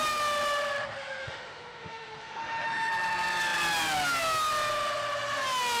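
Ferrari Formula 1 car's engine at high revs going by, a high-pitched multi-tone note falling in pitch in steps. A second pass starts about two and a half seconds in and falls away again near the end.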